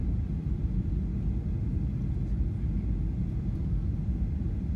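Steady low rumble of engine and airflow noise inside the cabin of a Boeing 737-800 descending on approach.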